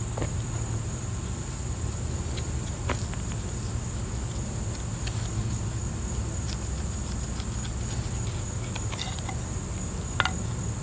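Steady high-pitched drone of insects such as crickets, over a low rumble, with a few faint clicks and scrapes of a knife cutting a divot and notch into a thin wooden paint stir stick. The drone drops out abruptly near the end.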